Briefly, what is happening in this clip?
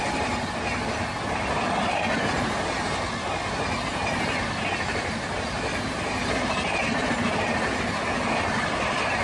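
Express passenger train hauled by a WAP7 electric locomotive passing at high speed: a continuous rush of wheels on rail with clickety-clack.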